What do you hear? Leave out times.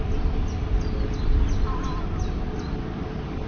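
Wind rumbling on the microphone outdoors.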